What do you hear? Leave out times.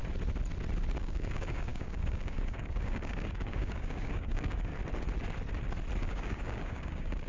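Strong wind buffeting the camera's microphone, a loud, continuous low rumble that overloads the recording.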